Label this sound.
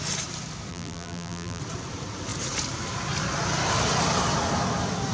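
traffic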